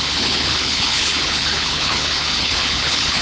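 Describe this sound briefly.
Automatic sticky-hook assembly machine running.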